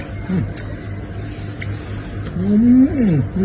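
A man making wordless, closed-mouth vocal sounds while chewing food: a short falling one about half a second in, then a longer, louder one near the end that rises and then falls in pitch. A few faint clicks come in between.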